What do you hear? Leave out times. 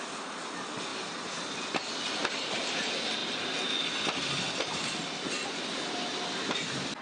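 Trams running on street track: wheels squealing on curves with high ringing tones, and clicking and clattering over rail joints and points. The sound changes abruptly several times.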